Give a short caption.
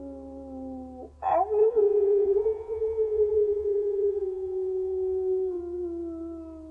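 A dog howling.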